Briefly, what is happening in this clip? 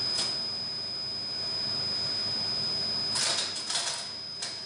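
Relays and contactors of a 1970s Otis relay lift controller and floor selector clicking and clunking in irregular bursts, as the lift is called and dispatched, over the steady high whine and hum of the DC drive machinery. After the last burst of clicks the machine runs steadily as the car travels.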